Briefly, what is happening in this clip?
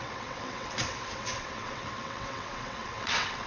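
Cabinet assembly in a woodshop: a steady machine hum under a few sharp clicks and knocks as plywood panels are set together and a locking C-clamp is closed.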